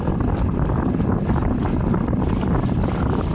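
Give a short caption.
Steady wind rumbling and buffeting across a phone microphone aboard a small boat under way.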